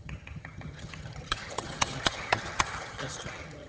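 Handling noise from a handheld microphone being picked up: a quick series of sharp taps and knocks, bunched in the middle, over a soft hiss.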